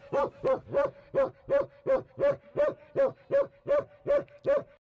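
Bakarwal shepherd dog barking over and over in an even rhythm, about three barks a second, stopping suddenly near the end.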